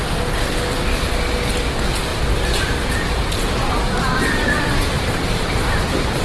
Taoyuan Station, Taoyuan City - Walk to the train station lobby
Walk to the train station lobby, Traffic sound, footsteps
Taoyuan City, Taiwan, 12 October, 18:01